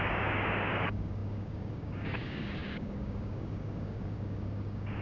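Steady drone of the Diamond DA62's twin diesel engines in cruise. A loud burst of radio static lasts about a second at the start, and a shorter, fainter hiss comes about two and a half seconds in.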